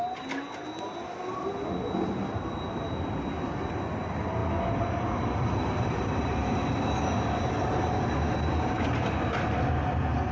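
City tram passing close by on street rails. A rising whine comes near the start, then a rumble that grows steadily louder, with a thin steady tone running over it.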